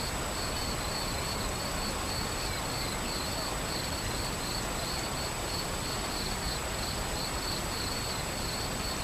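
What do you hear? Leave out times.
Shallow, stony river flowing with a steady rush of water, under a continuous, rapidly pulsing high chirring of crickets.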